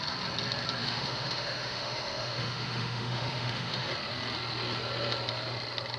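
Life-Like HO scale 0-4-0 saddle tank switcher running under load as it hauls a long train of freight cars: a steady motor and gear hum with light clicking from the wheels on the track.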